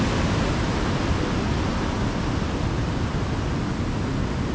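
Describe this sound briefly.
Ocean surf breaking under steady rain in a storm.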